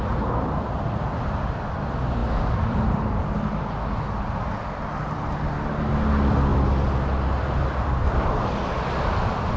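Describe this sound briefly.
Wind buffeting an outdoor microphone: a loud, gusting rush heavy in the low end.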